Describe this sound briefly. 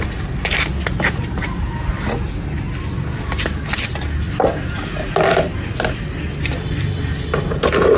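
Outdoor animal sounds.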